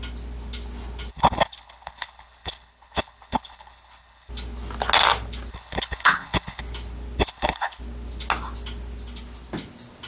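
Small metal-and-wood pen kit parts clatter and knock as they are handled at a pen press and set down on a wooden board: one loud clatter about halfway through, a knock a second later, then two lighter clicks. A steady faint ticking, about two ticks a second, runs underneath.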